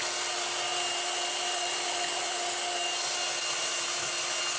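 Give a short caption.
Electric hand mixer running at a steady speed, its beaters whisking cake batter in a glass bowl: a constant motor hum and whir that does not change in pitch.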